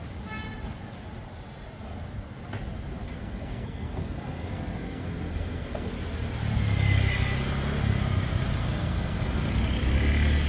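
Motor scooter traffic on a busy street: small engines running and passing close, with a low rumble that grows louder from about six and a half seconds in.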